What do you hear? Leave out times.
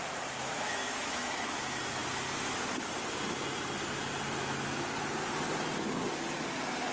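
Chevrolet pickup's engine running steadily as the truck drives slowly past through mud, with a broad rush of tyre and wind noise over it.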